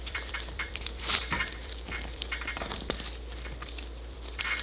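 Handling of a paper Priority Mail envelope and a clear plastic card holder: irregular rustling and crinkling with small ticks and scrapes as the package is opened.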